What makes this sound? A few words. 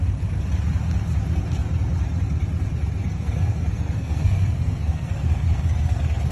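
car engine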